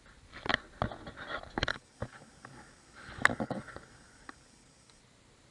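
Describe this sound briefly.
Handling noise of fishing gear being set up: clicks, scrapes and knocks in two short clusters.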